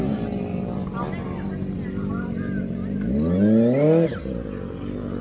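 Kawasaki ZX-6R inline-four motorcycle engine idling steadily, with a single throttle blip about three seconds in: the pitch rises and falls back within about a second.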